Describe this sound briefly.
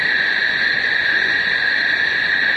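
Steady night insect chorus, a dense high-pitched chirring that never breaks or changes.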